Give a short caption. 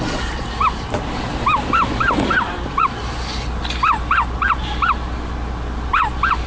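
Ostrich chick peeping from its shell as it hatches: short squeaks that rise and fall, coming singly and in quick runs of four to six. The squeaking is a good sign of life in an exhausted hatchling.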